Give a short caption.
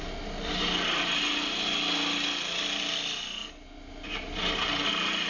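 Wood lathe running with a steady low hum while a turning tool hollows out the inside of a spinning wooden box blank.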